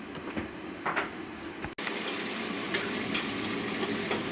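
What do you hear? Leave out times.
Food-stall kitchen sounds: a steady hiss with scattered clinks and knocks of dishes and utensils.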